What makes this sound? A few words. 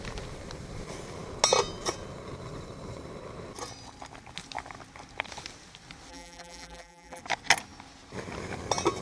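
camping stove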